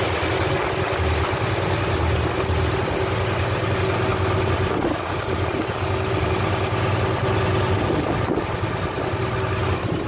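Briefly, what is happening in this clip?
Storm wind buffeting the microphone over a rough sea, with the steady low hum of the fishing boat's engine underneath.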